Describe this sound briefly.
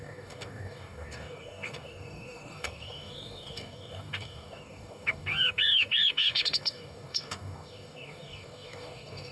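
Chestnut-capped babbler singing.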